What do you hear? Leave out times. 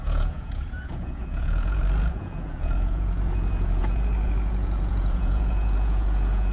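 Fiat-Allis 8D crawler bulldozer's diesel engine running steadily.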